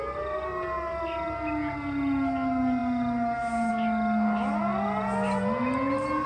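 Several sirens wailing together, their pitches sliding slowly down and then rising again about five and a half seconds in: the iftar siren signalling sunset and the end of the day's Ramadan fast.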